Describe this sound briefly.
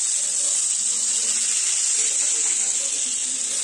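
Pieces of climbing perch and catfish frying in hot oil in an iron kadai: a steady, loud sizzle.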